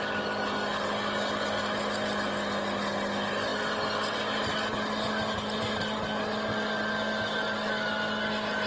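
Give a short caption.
Car engine held at high revs while the rear tyres spin and squeal in a smoky burnout.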